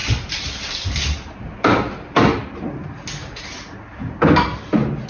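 Metal spoons set down one by one beside the plates on a laid table, making a few sharp clinks in two close pairs.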